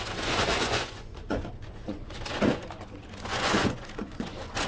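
A brown paper takeout bag rustling and crinkling as gloved hands fold and handle it. There are several sharp knocks of drink cans set down on a stainless steel counter; the loudest is about two and a half seconds in.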